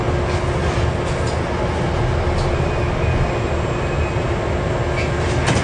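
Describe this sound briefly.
Moscow Metro 81-775/776/777 'Moskva-2020' train running into a station and slowing: a steady rumble of wheels and running gear with a faint steady tone.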